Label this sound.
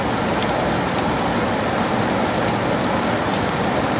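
rain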